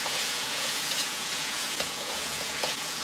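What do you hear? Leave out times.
Tomato and potato chunks sizzling in a hot oiled wok as they are stir-fried, with the metal ladle clicking and scraping against the wok now and then.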